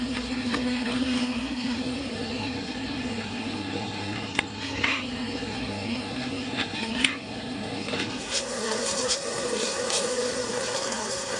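Washing machine running with a steady motor hum that shifts to a higher pitch about eight and a half seconds in. Over it, a knife taps irregularly on a chopping board as a leek is sliced.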